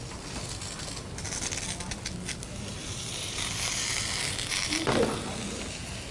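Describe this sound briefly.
Soft crinkling and rustling of handling at the stove.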